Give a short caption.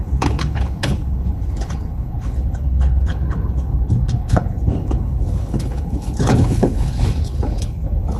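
Scattered light metallic clicks and knocks of hand tools and fasteners being handled on engine-bay parts, over a low rumble of handling noise.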